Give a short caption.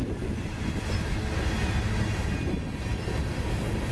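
Freight train of covered hoppers and tank cars rolling past close by: a steady, loud noise of steel wheels on the rails.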